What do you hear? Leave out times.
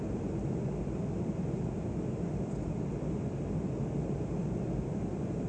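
Steady airliner cabin noise during the climb after takeoff: an even, unbroken rush of engine and airflow noise heard from inside the cabin, mostly low in pitch.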